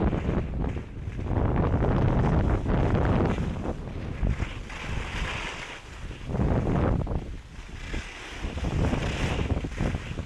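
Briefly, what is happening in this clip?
Wind rushing over an action camera's microphone during a downhill ski run, mixed with the hiss of skis on packed snow.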